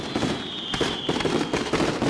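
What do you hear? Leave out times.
Fireworks display in full barrage: shells and comets launching and bursting in rapid, overlapping reports with crackle.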